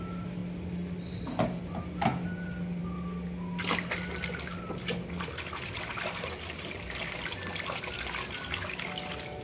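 Muddy water sloshing and splashing in a plastic basin as a hand swishes a toy vehicle through it, much busier from about three and a half seconds in. A couple of sharp knocks come about one and a half seconds in.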